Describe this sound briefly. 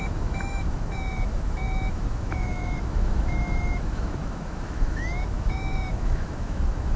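Airflow buffeting the microphone in flight, with a paragliding variometer (Flymaster) sounding over it.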